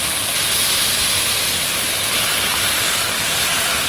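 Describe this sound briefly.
Steady rushing hiss of a river flowing, even and unchanging throughout.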